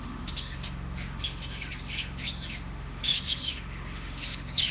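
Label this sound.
budgerigar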